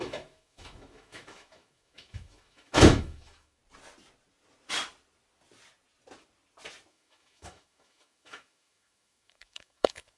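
Mopar 440 cubic-inch big-block V8 backfiring through its carburetor as it tries to start, a string of separate pops and whooshes instead of a steady run. The loudest bang comes about three seconds in, and the pops weaken and spread out later on. A sharp click comes near the end. The uploader puts the backfiring down to wrong ignition timing.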